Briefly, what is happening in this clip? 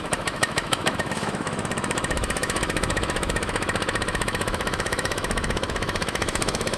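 Small gas mud motor on a duck boat starting.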